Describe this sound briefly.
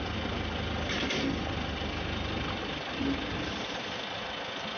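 Diesel engines running, chiefly a backhoe working under load as it pulls a steam locomotive off a lowboy trailer.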